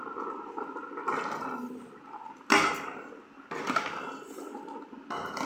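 Metal spoon stirring and scraping chopped pumpkin in a steel pot, with a few sharp knocks against the pot; the loudest knock comes a little after two and a half seconds in.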